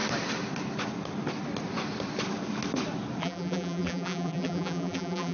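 Football being kicked up again and again in keepy-ups: a short thump each time the foot strikes the ball, about every half second, the loudest about two and a half seconds in.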